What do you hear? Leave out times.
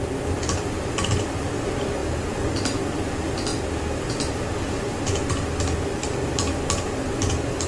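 Typing on a computer keyboard: scattered keystrokes.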